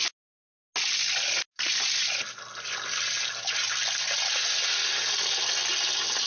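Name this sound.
water tap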